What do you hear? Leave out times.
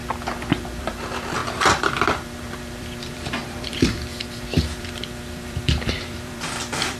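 Scattered faint clicks, taps and rustles of die-cast toy cars and plastic blister packaging being handled on a tabletop, over a faint steady hum.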